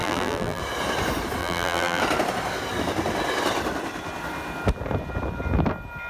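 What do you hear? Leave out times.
Railroad grade-crossing bells ringing in a steady rhythm while an MBTA commuter rail diesel locomotive blows its horn in the long–long–short–long crossing signal.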